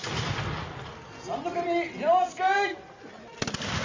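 Japanese matchlock muskets (tanegashima) firing in a volley: a sharp report right at the start with a long low rumble trailing after it, then two reports almost together near the end. Between the shots, about halfway through, a man's voice shouts.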